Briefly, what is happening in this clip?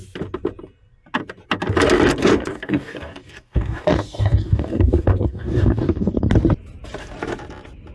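Plastic dashboard trim being handled and pulled loose.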